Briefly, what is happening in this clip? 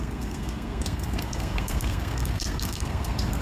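Light rain falling outside, with scattered drops and drips ticking on hard surfaces.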